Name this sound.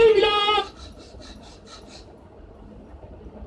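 singing voice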